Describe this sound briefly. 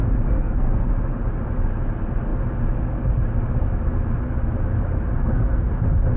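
Steady low rumble of tyre and engine noise inside a car cabin cruising on a freeway at about 55 to 60 mph.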